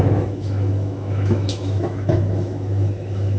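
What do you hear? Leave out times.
Silicone spatula scraping soft semolina pudding out of a metal kadhai, with a few light clicks as it knocks against the pan and the tin mould, over a steady low hum.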